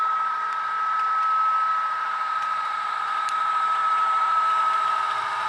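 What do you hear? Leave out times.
Diesel railcar engine sound played by a Zimo MX645P22 sound decoder through the small on-board speaker of a Bachmann Class 158 model DMU as it runs, thin and without bass, with a steady high whine and a level that rises and falls slowly.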